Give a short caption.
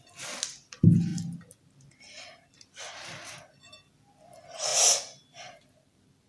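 Several short breathy puffs of air.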